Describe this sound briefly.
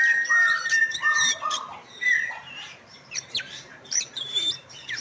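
Bali myna calling.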